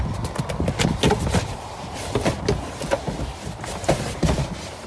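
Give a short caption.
Scattered knocks, clicks and rustling from handling a car's rear bench seat as its bottom cushion is pulled up.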